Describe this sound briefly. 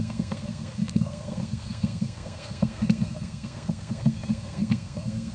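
Wind buffeting the microphone: a low, uneven rumble that pulses and thuds irregularly, with a few faint high ticks now and then.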